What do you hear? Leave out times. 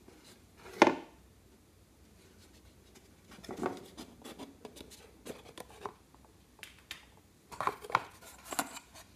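Hands handling a packaging box and small plastic containers: scattered clicks, taps and scrapes of plastic in short clusters.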